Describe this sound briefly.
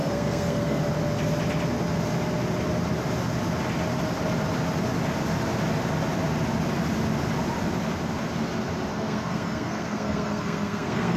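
MAN Lion's Classic city bus heard from inside the passenger cabin while driving: its MAN E2876 CNG engine runs with a steady low drone, and the ZF Ecomat 6HP504C automatic gearbox adds a thin whine that drifts slowly in pitch as the speed changes.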